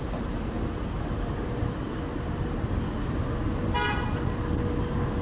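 Steady city-street traffic noise from passing vehicles, with one short vehicle horn toot about three and a half seconds in.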